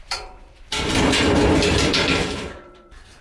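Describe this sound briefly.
Steel box-section workbench leg being pulled out of the steel frame by hand: a long metal-on-metal scrape with a faint ringing tone.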